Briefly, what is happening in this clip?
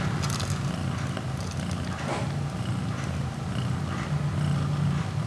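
Mother cat purring steadily as her newborn kittens nurse, a continuous low, fast-pulsing rumble.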